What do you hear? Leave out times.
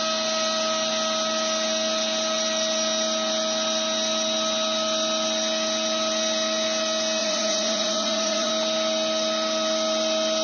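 Shapeoko CNC router spindle running at speed with a steady whine while its bit mills a truss rod slot along a wooden guitar neck, cutting wood continuously.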